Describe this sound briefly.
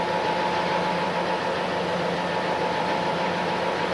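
ST44 (M62) diesel locomotive's two-stroke V12 diesel idling steadily with a constant low drone, the locomotive standing still.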